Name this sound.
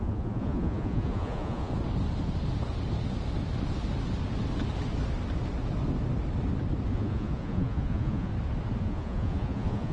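wind noise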